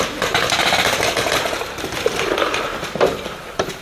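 Paintball markers firing: a couple of sharp shots right at the start, then a fast, fainter stream of pops for about two seconds, and a few scattered single pops after that.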